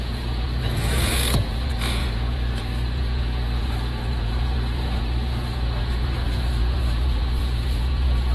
白沙碼頭, Beigan Township - On a yacht
On a yacht, sitting at the end of the yacht, Tourists
14 October 2014